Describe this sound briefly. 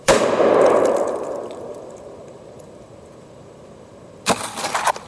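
A single sharp bang as a 7.62x39 high-explosive incendiary rifle round strikes the steel-plated target.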